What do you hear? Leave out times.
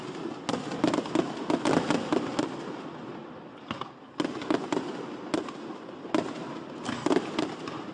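Aerial fireworks display: a rapid, unbroken barrage of shells bursting and crackling.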